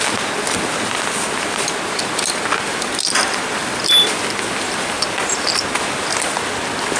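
Kittens' paws scuffling and scratching on a quilted mat and toys: scattered light scratches and taps, with a brief high squeak about four seconds in.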